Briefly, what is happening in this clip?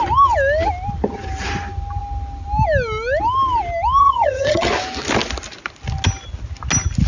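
Prospecting pick striking and scraping into hard, rocky ground.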